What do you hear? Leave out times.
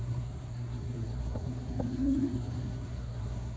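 Steady low rumble.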